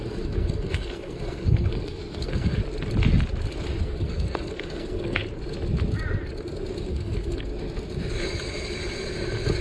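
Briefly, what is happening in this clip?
Bicycle riding over a grass path and onto a paved driveway: a continuous low rumble with irregular knocks and rattles from the bumps.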